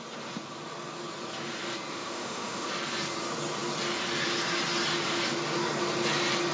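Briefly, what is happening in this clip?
Upholstery extraction cleaner's vacuum motor running steadily with a hum as the wand works over the sofa fabric.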